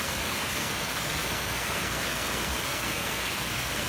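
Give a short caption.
Steady rain falling through leafy trees, mixed with a running brook, making an even hiss.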